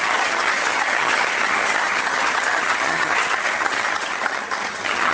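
Audience applauding steadily, dying away shortly before the end.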